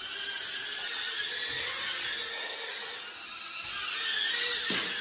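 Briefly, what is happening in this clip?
Small remote-control toy drone's propeller motors whining in flight, the pitch sliding up and down as the throttle changes.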